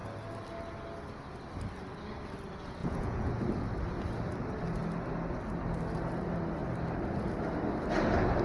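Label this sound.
elevated train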